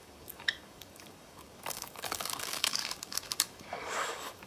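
Crisp pastry crust of a McDonald's strawberry pie crunching in a run of sharp crackles as it is bitten and chewed, with a short rustle of its paper sleeve near the end.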